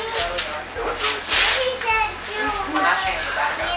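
Children's high-pitched voices and playful chatter during play, with a brief noisy burst about one and a half seconds in.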